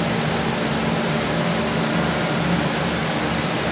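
Leblond engine lathe running under power: a steady mechanical hum with a low, even throb about twice a second.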